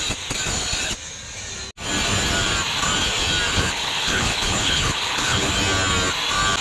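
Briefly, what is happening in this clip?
Handheld angle grinder with an abrasive disc grinding the steel of a forged knife blade: a steady, high grinding noise.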